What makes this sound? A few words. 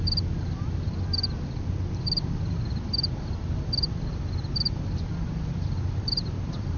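animal call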